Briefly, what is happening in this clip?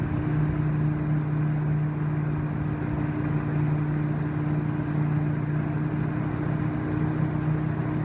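Tow boat's engine running steadily under way, a constant low hum, over the rushing of the churned wake water.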